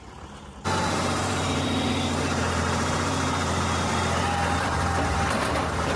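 Tractor engine running steadily while pulling a Schulte Giant rock picker, the picker's tined reel turning through the soil. The engine comes in suddenly about half a second in after a quieter stretch, and a few sharp knocks near the end are rocks clattering in the picker.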